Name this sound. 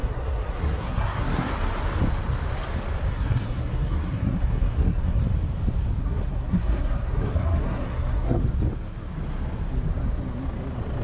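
wind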